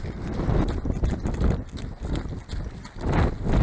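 Running footsteps striking a stony dirt trail in a steady rhythm of about two strides a second. Wind rumbles on the microphone and grows louder near the end.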